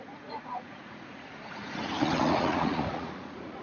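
A vehicle passing by: a rush of tyre and engine noise that swells, peaks about two and a half seconds in, then fades away.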